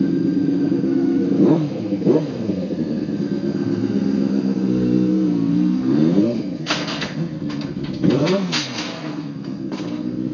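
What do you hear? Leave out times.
Motorcycle engine idling and blipped through three rising-and-falling revs.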